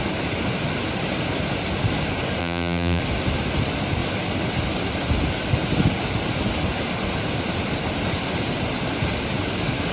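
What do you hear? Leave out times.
Shallow rocky stream running over stones and down a small cascade: a steady rush of water.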